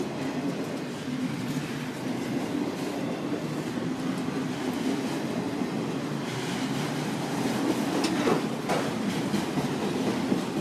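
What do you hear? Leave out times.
CSX autorack freight train rolling past close by: a steady rumble of wheels on rail.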